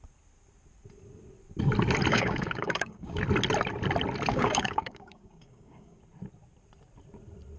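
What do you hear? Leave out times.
Scuba regulator exhaust bubbles from a diver's exhalations underwater.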